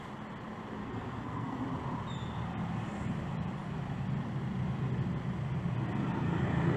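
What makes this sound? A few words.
traffic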